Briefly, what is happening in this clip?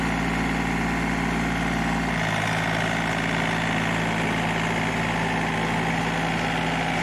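A 36 hp John Deere compact tractor's diesel engine running steadily under load as it drives a 7-foot rotavator through grassy soil. The engine note shifts a few times along the way.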